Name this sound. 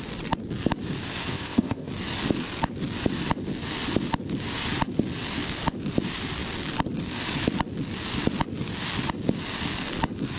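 fireworks cake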